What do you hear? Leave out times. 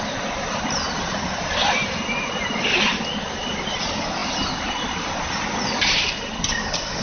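Steady high-pitched drone of insects over the even rush of a river.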